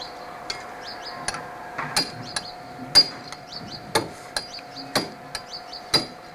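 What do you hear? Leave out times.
Hammering on a toy wire truck's axle as its wheels are fitted.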